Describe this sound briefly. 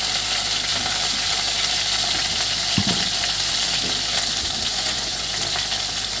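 Green beans sizzling as they are stir-fried in a steel pot over a gas flame.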